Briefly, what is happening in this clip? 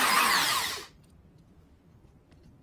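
Electric drill with a roughly 4 mm bit drilling out a stripped balisong pivot screw.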